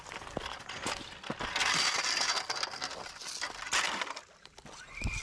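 Footsteps crunching on loose rocks and gravel, with stones clinking and knocking together and a heavier thump near the end.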